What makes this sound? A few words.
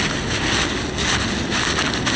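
pine needles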